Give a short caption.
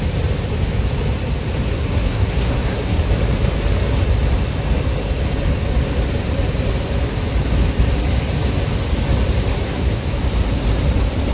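Fire engine cruising on the highway, heard from inside its cab: a steady low drone of engine and road noise, with a faint steady high whine.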